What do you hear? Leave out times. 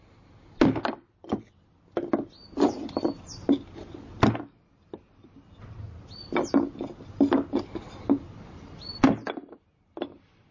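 Restored antique hatchet splitting small softwood blocks into kindling.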